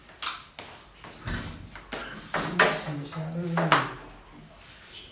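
Handling noises: a few sharp clicks and knocks and a dull thump about a second in, as a door is opened and an aquarium canister filter with its hoses is carried.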